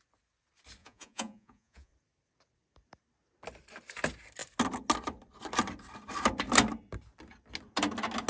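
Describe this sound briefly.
Onkyo TA-RW244 dual cassette deck's transport buttons pressed and its tape mechanism engaging, in several bursts of rapid clicking and clattering with short pauses between.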